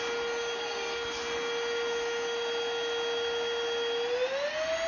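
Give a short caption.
Perysmith K2 cordless stick vacuum running with a steady high motor whine.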